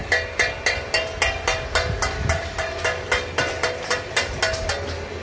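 Stainless steel plate (thali) being beaten in a steady rhythm, about four ringing metallic strikes a second, the strikes dying away about four and a half seconds in.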